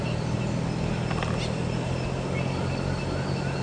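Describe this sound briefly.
Steady low motor hum with faint, scattered chirps of small birds over it.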